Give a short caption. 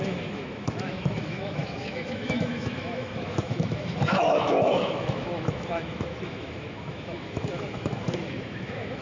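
A football being kicked and touched around by several players, sharp thuds scattered irregularly, over players' voices calling out.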